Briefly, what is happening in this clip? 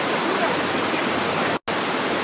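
River rapids rushing over rocks.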